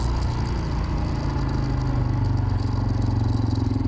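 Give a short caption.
Suzuki DR650's single-cylinder four-stroke engine running as the bike is ridden at low speed.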